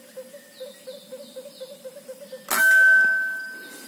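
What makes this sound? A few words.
air rifle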